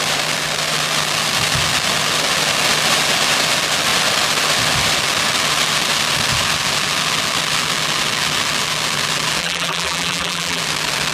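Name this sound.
firework fountain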